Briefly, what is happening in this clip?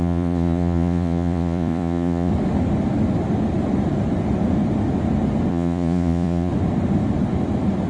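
Steady engine and tyre noise heard from inside a car driving on a wet road.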